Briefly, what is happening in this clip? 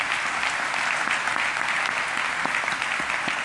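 Audience applauding.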